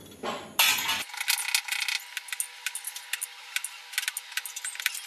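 Freshwater snail shells being handled and cracked on a wooden block: a few louder scraping crunches in the first second, then many small irregular clicks. A faint steady hum comes in about a second in.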